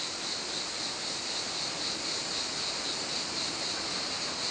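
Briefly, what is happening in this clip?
Cicadas droning in a steady, high, pulsing chorus over an even rushing hiss.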